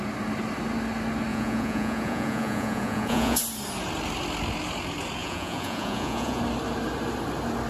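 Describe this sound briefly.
Peterbilt asphalt distributor truck's diesel engine running as it moves slowly along.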